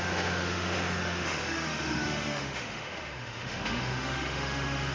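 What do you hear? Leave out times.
Wheel loader's diesel engine running hard while its bucket tips out a load of sand.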